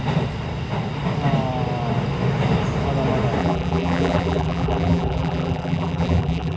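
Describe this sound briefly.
Rapid Marine Liner electric train running, heard from inside the passenger car: a steady low rumble of the wheels and running gear on the track.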